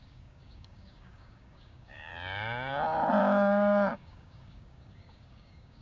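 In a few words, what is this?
cow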